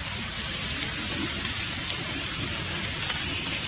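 Steady outdoor background hiss in a forest, with a low rumble underneath and a few faint ticks.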